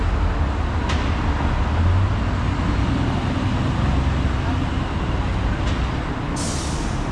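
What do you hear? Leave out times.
Busy downtown street ambience: a steady rumble of traffic, including a city bus, with passersby talking along the crowded sidewalk.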